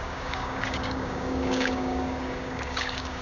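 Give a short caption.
Engine hum over a steady low rumble.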